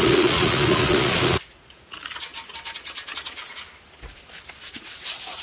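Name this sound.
hands rubbing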